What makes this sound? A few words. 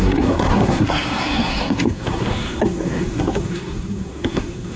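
kayak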